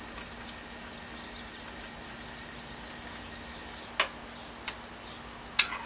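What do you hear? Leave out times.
Cooking sounds: a steady hiss of liquid in a pot, with scattered clinks and knocks of utensils against pots and dishes. The sound changes abruptly a few times.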